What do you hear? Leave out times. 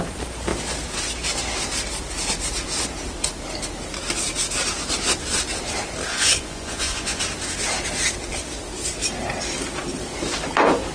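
A wire brush scrubs the wooden parts of an old fillister plane in a fast run of back-and-forth strokes, cleaning off dirt.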